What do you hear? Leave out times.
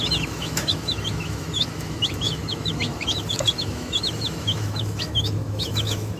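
A group of ducklings peeping continuously, many short high peeps overlapping one another, over a low steady hum.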